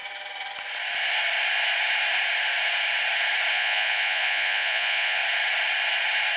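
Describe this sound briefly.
Sound module of a Piko H0 model DR class 120 diesel locomotive playing its engine start-up. After a few irregular clatters the simulated diesel settles into a steady idle.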